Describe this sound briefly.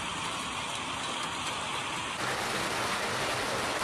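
Hailstorm: hail and heavy rain falling hard in a steady, dense rush of noise.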